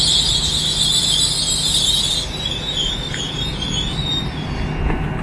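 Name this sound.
train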